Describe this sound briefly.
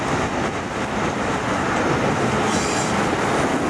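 Railway train running along the track: a steady rumble of wheels on rail.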